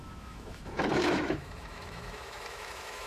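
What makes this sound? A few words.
laugh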